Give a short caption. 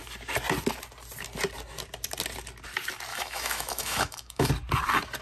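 Cardboard packaging box being opened by hand.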